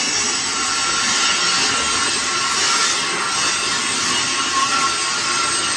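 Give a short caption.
Metal-turning lathe running steadily, turning the bearing journal of a forage harvester rotor while the rotor's welded blades spin with it. The sound is a continuous hissing whir with faint steady whine tones.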